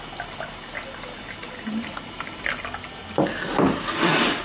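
Cups and crockery being handled: two sharp clinks a little over three seconds in, then a hiss of about half a second as coffee is poured into a cup.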